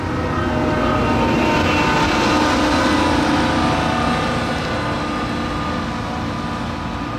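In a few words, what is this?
wheel loader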